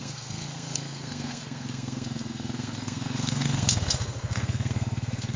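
A small motorcycle engine approaching along a dirt path, growing louder. It passes close by about three and a half seconds in, where its pitch drops, and keeps running with a throbbing exhaust.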